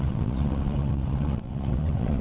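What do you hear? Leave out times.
Electric commuter train running at speed, heard from inside the car: a steady low rumble of wheels on rails with a thin high whine.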